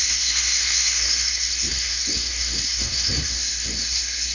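Butane gas hissing steadily as a butane can is pushed and held on the fill valve of a butane soldering iron, refilling its tank.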